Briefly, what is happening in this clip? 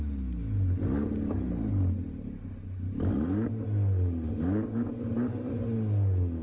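Skoda Octavia 1.8 TSI turbocharged four-cylinder revved repeatedly through a tuned exhaust.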